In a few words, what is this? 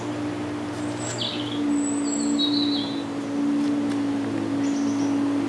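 birds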